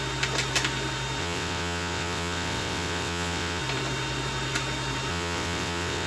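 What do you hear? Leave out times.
A steady low hum with scattered light clicks and taps, a few sharper ones, as the gaming chair's plastic and metal parts are handled and shifted.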